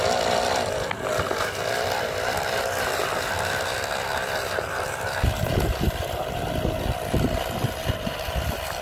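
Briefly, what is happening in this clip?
Small electric motor of a miniature DIY sowing machine running steadily with a whine as it drives the machine along through its gearing and sprocket wheels.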